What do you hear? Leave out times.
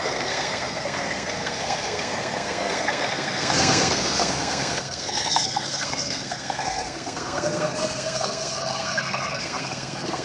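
New Holland 8060 combine harvester running as it travels along the road: a steady engine drone.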